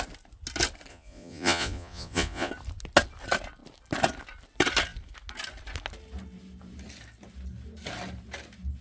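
A rapid, irregular series of sharp knocks and cracks, loudest in the first five seconds, with a few more near the end. A low steady hum comes in about six seconds in.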